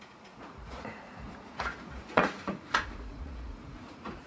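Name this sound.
framing clamp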